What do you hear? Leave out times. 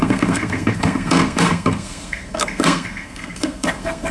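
Scattered small clicks and taps of hand tools and smartphone parts being handled on a workbench.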